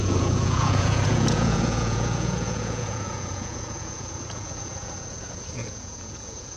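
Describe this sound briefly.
A motor vehicle passing by.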